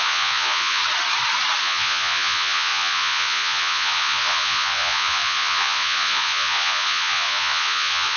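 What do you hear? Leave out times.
Waterfall rushing steadily: an even, unbroken high hiss of falling water with almost no low rumble.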